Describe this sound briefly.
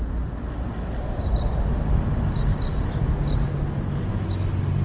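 A Kenworth truck's diesel engine idling steadily.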